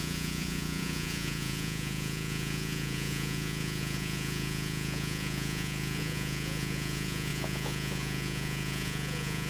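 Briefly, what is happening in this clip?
Troy-Bilt Horse tiller's 8 hp Kohler Magnum single-cylinder engine running steadily under load on propane while the tines churn through turf and soil.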